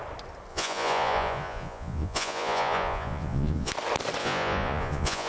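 Tri-Star Canik 55 S-120 9mm semi-automatic pistol firing five shots at slow, uneven intervals, two of them in quick succession about two-thirds of the way through. Each shot is followed by an echo that fades over about a second.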